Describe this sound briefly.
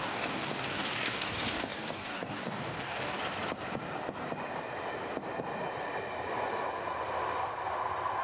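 Class 33 diesel locomotive 33063's Sulzer eight-cylinder engine working hard under power as it approaches and passes at the head of a double-headed train.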